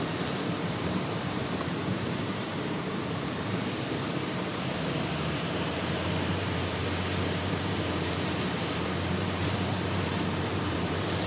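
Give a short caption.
Heavy rain falling on a moving car and tyres hissing on a flooded highway, heard from inside the cabin as a steady noise.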